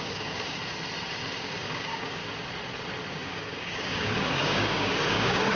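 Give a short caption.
Jeep engine idling steadily, running again after more than five years without being started.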